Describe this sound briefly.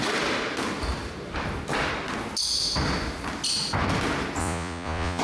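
A squash rally in a large hall: a fast, irregular run of sharp hits as the ball is struck by racquets and strikes the court walls, with brief high shoe squeaks on the wooden floor.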